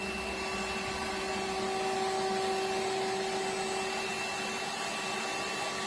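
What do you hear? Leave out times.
An electric motor running with a steady whine over a hiss.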